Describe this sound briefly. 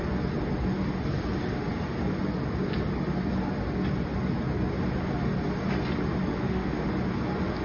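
Steady rushing noise with a constant low hum at a Mongolian barbecue grill station, as from the griddle's burner and ventilation, with a few faint clicks as the cook works food across the round iron griddle with long sticks.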